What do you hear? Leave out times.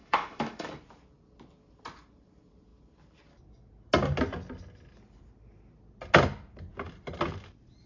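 Clear plastic refrigerator door bins and storage containers being handled, lifted out and set back in place: scattered knocks, clicks and clunks of hard plastic.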